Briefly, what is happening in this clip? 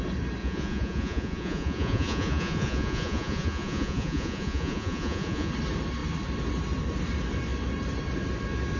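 Freight train of covered hopper cars rolling steadily past, a continuous rumble of wheels on rail.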